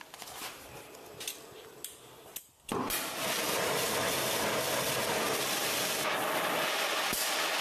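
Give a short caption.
Oxy-fuel cutting torch being lit.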